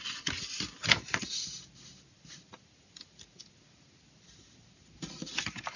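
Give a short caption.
Plastic clicks and snaps of a CD jewel case being handled and opened, with short bursts of paper rustling as the booklet is taken out and unfolded. Each comes on its own, with quiet gaps between.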